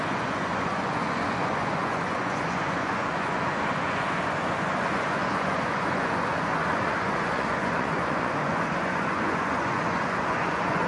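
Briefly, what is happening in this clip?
Motorway traffic noise.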